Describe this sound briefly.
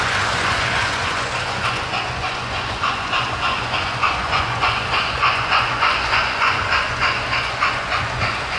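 Model railway trains running past on the track: the wheels click rapidly and evenly over the rail joints.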